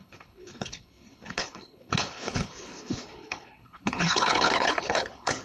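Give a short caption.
A plastic DVD case being handled and opened and the disc taken out: a string of irregular clicks, snaps and knocks.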